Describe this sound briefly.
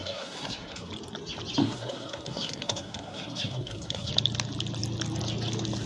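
Wet rice-and-meat cat food pouring and sloshing from a plastic bottle onto a plastic plate, with small wet eating sounds from kittens at the plates.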